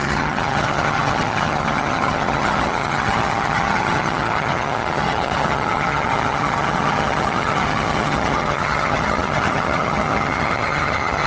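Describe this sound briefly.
1974 Case 1070 tractor's 7.4-litre six-cylinder diesel engine running at a steady speed as the tractor drives slowly.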